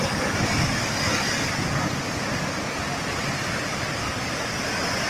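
Ocean surf breaking and churning against a rocky shore: a steady rushing wash of foaming water, with irregular low rumbles of wind buffeting the microphone.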